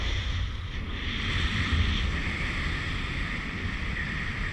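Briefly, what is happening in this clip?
Wind rushing over an action camera's microphone in paraglider flight: a steady low rumble with a higher hiss, easing briefly a couple of times.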